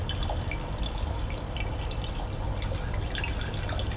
different microphone position. an emergency car appears on the scene.
(geek note: SD702 audio technica BP4025)
Berlin, Germany, 15 March 2012